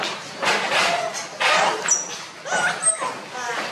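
Young macaques giving a series of short, high-pitched squeaks and calls, some gliding up or down in pitch, with voices alongside.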